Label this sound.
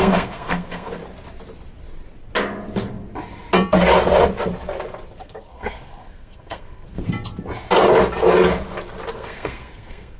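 dishes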